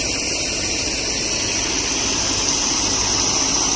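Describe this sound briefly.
Four-paddle wheel aerators, driven by 1 HP single-phase electric motors, churning pond water.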